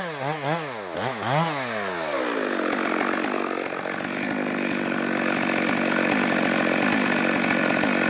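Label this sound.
chainsaw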